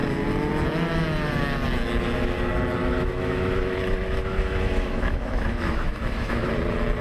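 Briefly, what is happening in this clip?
Yamaha RX-King 135cc two-stroke single-cylinder motorcycle engine running at road speed. Its revs dip and climb again several times as it is shifted through the gears.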